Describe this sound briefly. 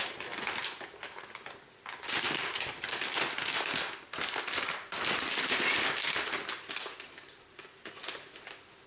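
Metallised anti-static shielding bag crinkling and crackling as it is unfolded and pulled off a graphics card, in several bouts with brief pauses.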